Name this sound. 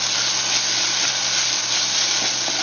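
frying food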